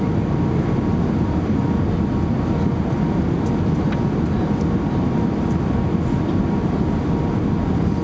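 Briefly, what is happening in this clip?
Steady cabin rumble of an Airbus A319-112's CFM56 jet engines and rushing airflow on final approach to land, with a faint steady hum running through it.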